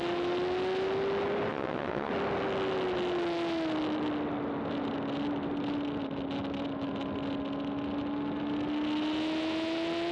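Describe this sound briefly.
Honda CBR600RR inline-four race engine at high revs.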